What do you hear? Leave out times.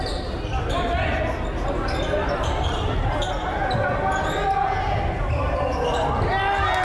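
Basketball game in a large gym: steady crowd chatter and voices from the stands, with the ball bouncing on the court now and then, all with the echo of the hall.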